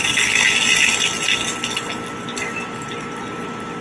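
A 16-ounce bottle of RC Cola erupting after Mentos are dropped in: foam fizzing and spraying out of the neck with a crackly hiss that dies away about halfway through.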